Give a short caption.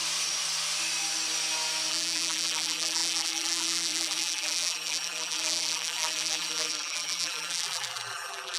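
Angle grinder with a wire brush attachment running steadily as it scours rust off an overhead iron bar, a high, even whine with the brush hissing on the metal.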